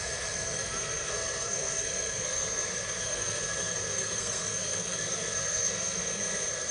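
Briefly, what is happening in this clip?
Jet airliner engines running steadily: an even rushing noise with a constant high whine over it.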